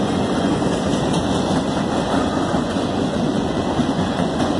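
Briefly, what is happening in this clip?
Freight cars of a passing train rolling by, a steady rumble of steel wheels on the rails.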